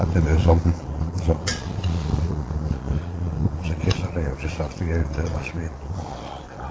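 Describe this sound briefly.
Food being handled on a plate, with a few light clinks and clicks, over a low steady rumble; short murmurs of a man's voice come and go.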